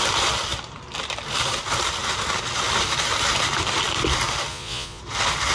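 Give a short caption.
Thin plastic carrier bag crinkling and rustling as plastic-wrapped bagels are lifted out and set down on a counter.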